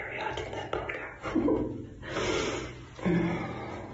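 A woman speaking softly, half whispering, with breaths between the words.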